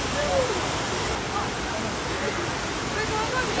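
Steady rush of water running down large water slides and churning into the splash pool, with people's voices over it and a shout near the end.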